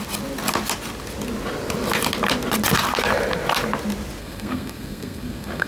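Paper pages of a handmade picture book being turned by hand: a run of crisp rustles and crackles over the first four seconds as a page flips over, then quieter handling with one small tick near the end.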